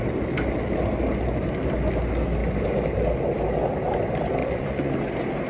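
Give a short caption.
Model railway wagons of an engineer's train with a breakdown crane rolling past on the track: a steady running noise of wheels on rails, with faint light ticks.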